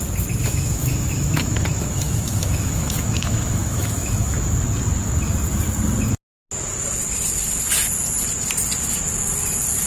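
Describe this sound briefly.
Steady high-pitched insect chirring with scattered soft clicks and pats of hands working moist coconut dough in a clay pot.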